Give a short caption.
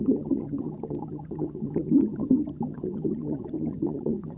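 Muffled underwater ambience picked up by a submerged camera.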